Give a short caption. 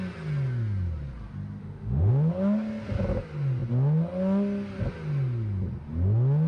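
BMW E92's N54 3.0-litre twin-turbo inline-six, fitted with a sport exhaust, revved hard while parked: a long series of quick free revs, each climbing and falling back, with sharp crackles among the early ones.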